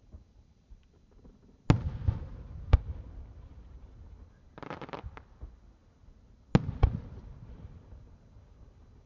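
Aerial firework shells bursting overhead. There is a sharp boom about one and a half seconds in and another a second later. A quick cluster of small pops comes near the middle, and two more booms follow about six and a half seconds in, each boom trailed by a low rumbling echo.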